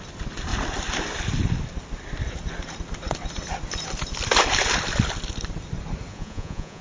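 Handheld outdoor noise: wind rumbling on the microphone, with scattered knocks and rustles of footsteps and handling. About four seconds in comes a louder rush of rustling that lasts about a second.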